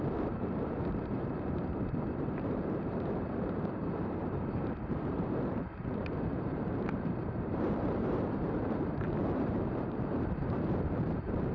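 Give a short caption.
Steady, loud wind rush on the microphone of a moving vehicle, mixed with road and traffic noise.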